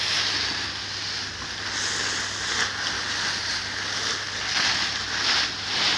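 Plastic tarpaulin sheet crinkling and rustling as it is dragged and shaken to spill loose material off it, with a few louder swishes in the second half.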